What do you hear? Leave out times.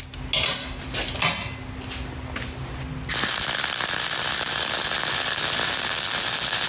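A few irregular knocks and clatters of handling the steel.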